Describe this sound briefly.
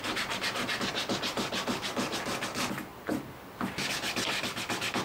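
A sponge pad scrubbed rapidly back and forth on an outboard motor's cowling.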